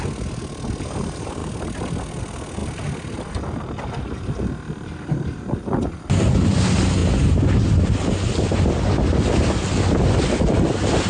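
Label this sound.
boat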